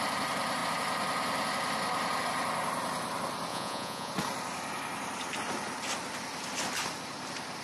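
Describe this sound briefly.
KAMAZ truck's diesel engine running steadily while the rig sits bogged in mud with its tanker trailers.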